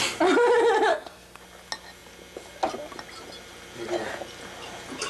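A person's short wordless vocal sound, about a second long near the start and bending up and down in pitch, followed by a few light knocks and faint voices.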